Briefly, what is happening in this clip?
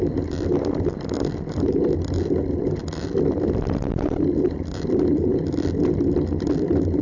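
Wind buffeting a bicycle-mounted camera's microphone while riding a road bike, a loud, constantly fluttering rush mixed with road rumble.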